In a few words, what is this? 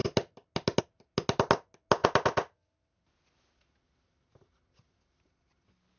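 router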